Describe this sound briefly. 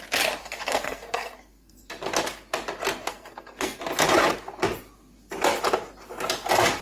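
Plastic clicks and rattles from a VHS cassette being picked up and handled, in several short irregular bunches, with handling noise as the camera moves.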